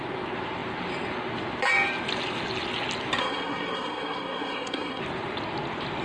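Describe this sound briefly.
Water poured from a vessel into a stainless steel pot of green chillies, fruit and leaves, after a couple of sharp, ringing metal clinks against the pot. It ends with a single heavy knock, the loudest sound here.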